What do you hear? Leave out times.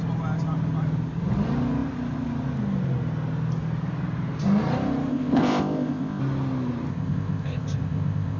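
Dodge Challenger R/T's 5.7-litre Hemi V8 heard from inside the cabin while driving in town traffic. Under the steady drone its pitch rises and falls several times as the car accelerates and eases off.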